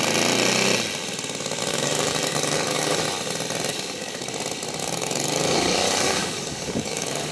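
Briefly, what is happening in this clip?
Saito FG-90R3 three-cylinder four-stroke radial petrol engine on a large RC Focke-Wulf 190, running at low throttle while the plane taxis. Its pitch rises and falls with small throttle changes, and it grows louder as the plane comes closer.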